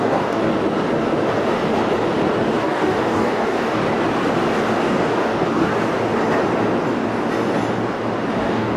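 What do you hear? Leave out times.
New York City subway train running along an underground station platform.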